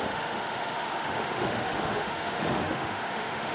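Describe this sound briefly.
Scania 142's 14-litre V8 diesel running as the truck drives slowly past.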